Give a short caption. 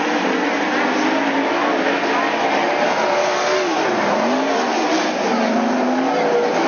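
Several 410 sprint cars' 410 cubic-inch V8 engines running hard on a dirt oval. Their pitch rises and falls again and again as the cars lap the track, with several engines overlapping.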